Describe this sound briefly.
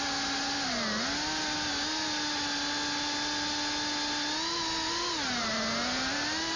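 FPV quadcopter's brushless motors and propellers whining loudly in flight, heard from the camera on the drone itself. The pitch rises and falls with the throttle, dropping sharply and recovering a few times.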